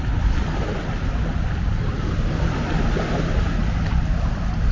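Small sea waves washing over the sand in shallow water, steady and unbroken, with wind rumbling on the microphone.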